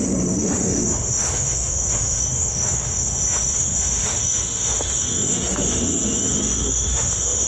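Crickets chirping in a steady high trill at night. Twice, near the start and again about five seconds in, there is a second or so of low rustling.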